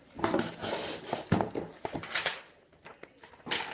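Cardboard shipping box and paper being handled: rustling and scraping in uneven bursts as the box is opened and the paperwork pulled out, with a sharp knock about one and a half seconds in.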